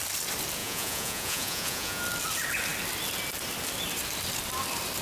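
Grass and weeds being cut by hand with a small sickle, rustling and tearing, loudest in a burst right at the start. A few faint bird chirps sound behind it.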